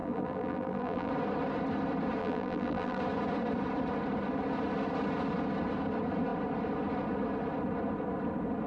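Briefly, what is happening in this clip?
Grumman Ag-Cat floatplane's engine and propeller running steadily at constant speed.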